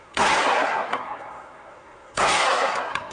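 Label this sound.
pistol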